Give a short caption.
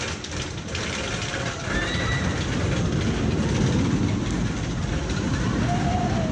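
Steel shuttle-loop roller coaster train rumbling along its track and through the vertical loop.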